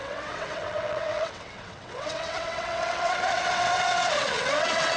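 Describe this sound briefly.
Electric RC racing boat, a custom-painted Miss Geico catamaran, running at high speed with a high-pitched motor whine.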